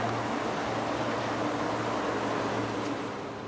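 Walt Disney World monorail train passing overhead on its beam: a steady rushing noise with a low hum, fading somewhat near the end.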